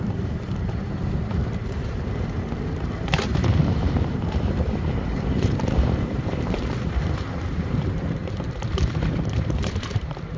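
Wind buffeting the microphone on a moving e-bike, over a low rumble from the ride across brick paving, with a few short knocks.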